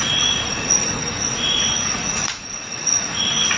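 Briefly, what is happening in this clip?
Leatherman Wave+ multi-tool scissors cutting paracord.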